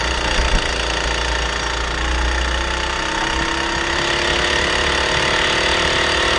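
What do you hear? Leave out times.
Honda 270cc single-cylinder four-stroke kart engine running hard on track, its note dipping and climbing again with the corners, heard from on board with a strong low rumble. A few sharp knocks stand out along the way.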